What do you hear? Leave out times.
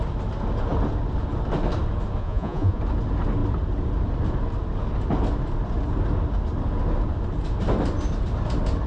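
Island Line Class 484 electric train running along the track, heard from on board: a steady rumble of wheels on rail with scattered clicks over the joints.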